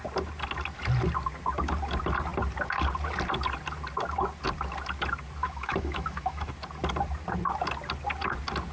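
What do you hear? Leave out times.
Water slapping and splashing against the hull of a small sailboat under way, in irregular short splashes and knocks over a low steady rumble.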